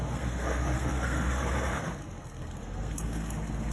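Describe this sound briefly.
Jeep Wrangler LJ's engine revving under load as it climbs a wet rocky ledge.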